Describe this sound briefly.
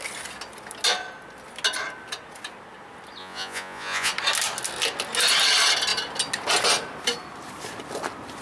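Manual tyre-changer stand's bead breaker being levered against a motorcycle front tyre to break the bead: metal clinks and knocks from the bar and stand.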